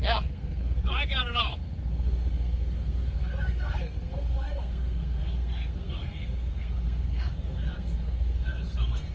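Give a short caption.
Twin 825-horsepower race-boat engines idling at low speed, a steady deep rumble with a fast even pulse.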